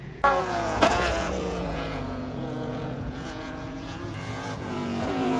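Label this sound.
race car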